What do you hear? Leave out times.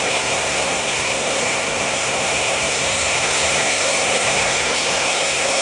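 Dyson Supersonic hair dryer blowing steadily through its flat concentrator nozzle, heating stickers to activate their adhesive.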